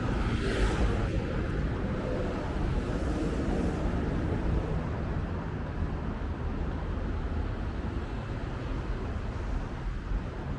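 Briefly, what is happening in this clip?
Steady city road traffic: cars and motorcycles running past on a multi-lane street.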